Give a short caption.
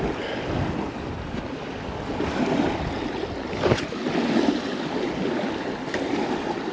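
Small waves lapping onto a pebble shore.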